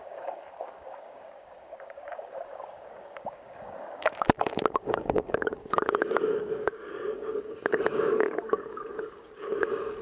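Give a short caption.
Shallow sea water lapping at the surface.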